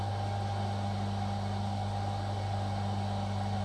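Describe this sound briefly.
A steady machine hum with a faint higher tone above it, unchanging throughout.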